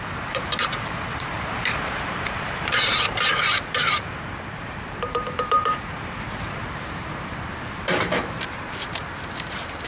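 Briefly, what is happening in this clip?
A spoon stirring and clinking in a metal camp mug.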